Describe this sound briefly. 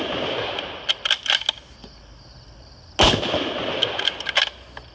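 A .308 Ruger Gunsite Scout bolt-action rifle firing eight shots. Each is a sharp crack with a trailing echo.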